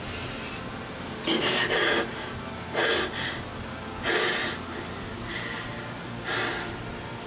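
A woman's breathing: a handful of short, breathy gasps and sighs spaced a second or two apart, the loudest pair about a second in, over quiet room tone.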